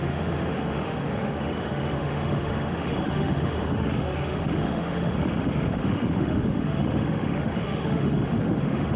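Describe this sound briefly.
Wind buffeting the microphone over the steady low drone of a car ferry's engines.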